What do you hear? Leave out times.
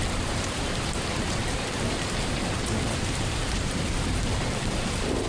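Steady rain falling.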